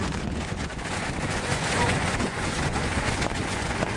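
Steady rush of storm wind and rain beating on a moving car, with road noise, heard from inside the cabin.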